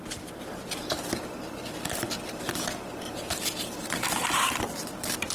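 Upper Deck hockey trading cards being handled: scattered faint clicks and slides of cardstock as cards are flipped and tossed aside, with a brief rustle a little past four seconds in as a hand reaches into the hobby box for the next foil pack.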